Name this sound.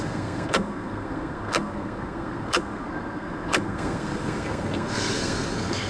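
ticking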